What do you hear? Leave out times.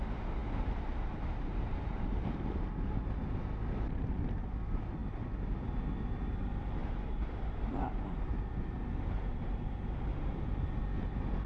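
BMW F700GS parallel-twin motorcycle engine running steadily while riding at low speed, with a steady rumble of wind noise on the microphone.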